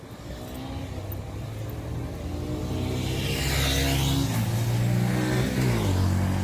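A motorbike passing close by on the road. Its engine note grows louder and rises as it approaches, then drops sharply in pitch as it goes past, about five and a half seconds in.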